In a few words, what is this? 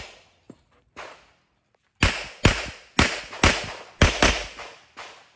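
handgun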